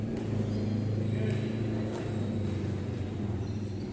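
A steady low hum from a running motor, with faint voices behind it.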